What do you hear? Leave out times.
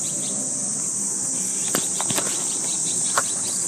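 Insects singing in a continuous high-pitched drone that holds steady throughout.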